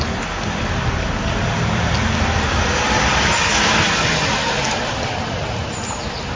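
A motor vehicle passing close by, its noise swelling to a peak about three and a half seconds in and then fading. Faint clicks from the cats chewing wet food sit under it.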